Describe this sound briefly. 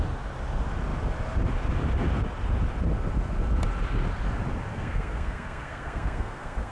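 Wind buffeting a camcorder microphone in irregular gusts, over a steady outdoor hiss.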